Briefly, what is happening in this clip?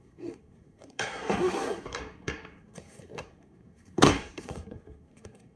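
Cardboard product boxes being handled on a table: a series of separate thunks as boxes are picked up and set down.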